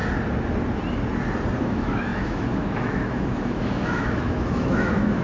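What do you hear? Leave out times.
Steady low background rumble, with several short, faint higher-pitched calls or squeaks scattered through it.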